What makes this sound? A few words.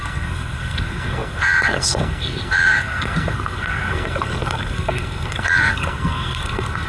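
crow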